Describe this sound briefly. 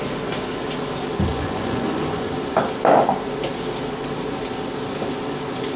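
White beans sizzling in a de Buyer iron frying pan, with a wooden spatula knocking and scraping against the pan as they are stirred.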